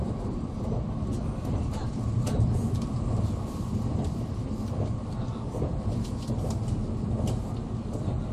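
Cabin noise inside an N700A Shinkansen running at speed: a steady low rumble from the running gear and passing air, with a few faint ticks.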